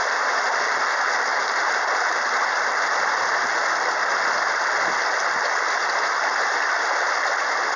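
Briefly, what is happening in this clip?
A steady, even rushing noise with no breaks.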